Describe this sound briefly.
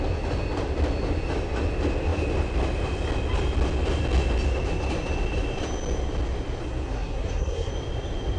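Freight train cars rolling across a steel bridge: a steady, loud low rumble with wheels clacking over rail joints, and thin high wheel squeals that come and go several times.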